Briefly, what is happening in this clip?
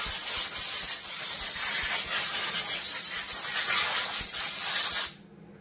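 Compressed-air blowgun blowing out the passages of a small-engine carburetor during cleaning. There are a few short hissing blasts.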